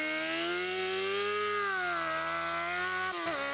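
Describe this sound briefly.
Honda CBR600F4i sportbike's inline-four engine held at high revs during a rolling burnout, the rear tyre spinning on the asphalt. The engine note wavers and rises, falls off.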